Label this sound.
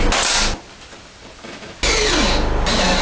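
nail gun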